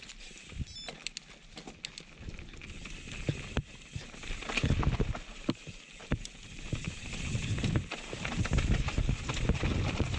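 Mountain bike riding down a rocky dirt trail: tyres rolling over gravel and stones with many sharp clicks and knocks from the bike, and wind buffeting the microphone, getting louder from about halfway as the speed builds.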